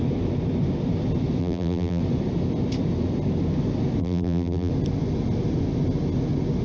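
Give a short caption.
Steady engine and airflow noise inside a jet airliner's cabin in flight, low and even throughout, with a few faint ticks.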